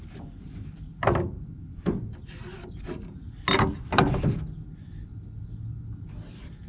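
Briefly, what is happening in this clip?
Wooden siding boards being handled.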